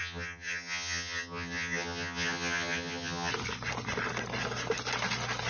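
Ducks feeding, bills pecking and dabbling at feed and mulch in a busy run of small clicks and rustles.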